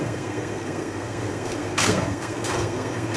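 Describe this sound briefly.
A spoon stirring milk in a pan and scraping the bottom a few times to loosen caramelised sugar stuck there.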